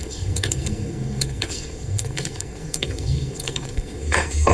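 Wooden rolling pin and round wooden rolling board clicking and tapping lightly as a roti is rolled out, with two louder knocks near the end.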